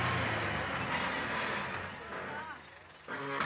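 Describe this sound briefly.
Belarus tractor's diesel engine running hard and steady under heavy load as it strains to pull a stuck, loaded trolley.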